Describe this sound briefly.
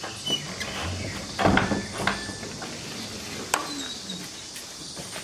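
An old wooden double door being swung shut and handled.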